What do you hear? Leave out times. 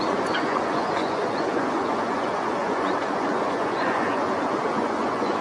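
Steady outdoor background hiss with faint, high chirps of small birds scattered through it.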